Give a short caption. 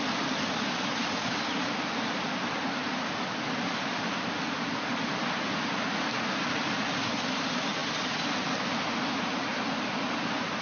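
Ocean surf breaking over a rocky shore: a steady, continuous rush of white water with no single wave crash standing out.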